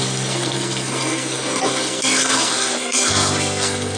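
Thick chicken curry sizzling in a pan while a spatula stirs it, with a few sharp knocks and scrapes of the spatula against the pan. A low steady hum runs underneath.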